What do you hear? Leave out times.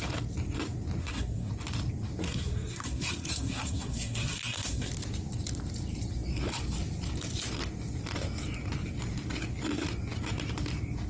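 Someone biting and chewing mouthfuls of freezer frost close to the microphone: irregular crisp crunches throughout, with a few louder bites.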